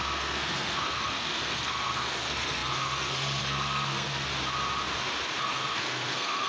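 Heavy rain pouring steadily onto a paved road, a dense hiss throughout. Under it is the low engine rumble of passing trucks, which fades out a little past halfway.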